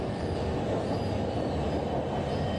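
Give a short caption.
Elevated metro train heard from inside the passenger car.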